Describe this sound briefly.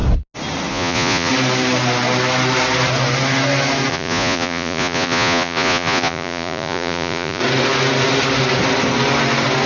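Six-rotor agricultural spraying drone in flight.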